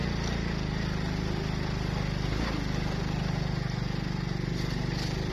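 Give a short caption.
Motorbike engine running steadily at an even speed while riding along a dirt track.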